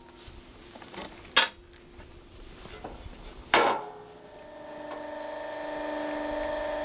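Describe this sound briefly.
Metal clanks from a Posch SplitMaster 9 log splitter as it is wheeled and set down.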